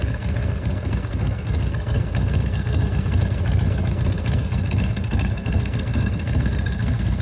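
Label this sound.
motorcycle engine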